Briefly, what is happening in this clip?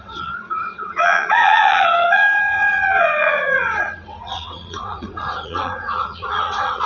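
Ayam Cemani chickens clucking in a steady run of short calls.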